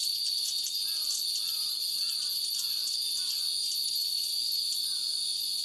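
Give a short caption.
Hundreds of Japanese wind bells (fūrin) tinkling in the breeze over a steady high drone of insects, likely cicadas.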